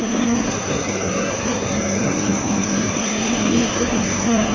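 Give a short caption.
Soda cracker production line machinery running: conveyors, a rotary cutting roller and gear motors give a steady mechanical hum with a low drone that swells and fades and a thin high whine.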